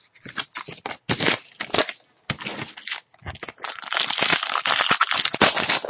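Foil wrapper of a basketball trading-card pack crinkling and crackling as it is handled and torn open by hand, in irregular bursts that thicken and grow loudest in the last couple of seconds.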